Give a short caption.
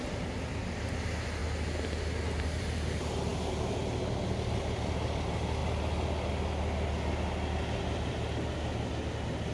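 Pickup trucks driving through deep floodwater.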